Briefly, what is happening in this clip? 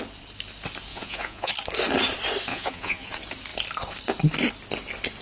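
Close-miked eating of stir-fried udon noodles in black bean sauce: noodles slurped into the mouth and chewed, with wet mouth clicks.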